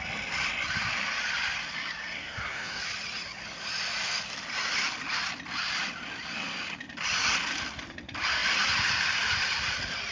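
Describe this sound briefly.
Toy remote-control monster truck's electric motor and gears whirring as it drives over snow, cutting out and picking up again several times.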